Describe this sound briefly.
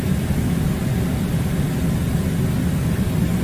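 Air conditioner running: a steady, even low rumble that does not change.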